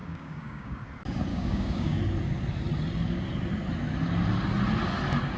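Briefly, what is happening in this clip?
Sports car engines in a run of edited clips: first a red Ferrari's engine loud at close range.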